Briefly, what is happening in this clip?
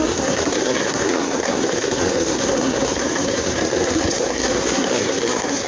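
CISON FG-VT9 9cc four-stroke V-twin model petrol engine running steadily.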